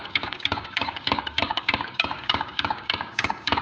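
A spoon stirring hair oil into water in a drinking glass, clinking rapidly against the glass, about five clinks a second.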